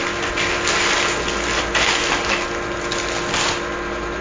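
Crinkling and rustling of packaging wrapping as it is pulled off a camera lens by hand, in uneven bursts that stop a little under four seconds in. A faint steady mains hum runs underneath.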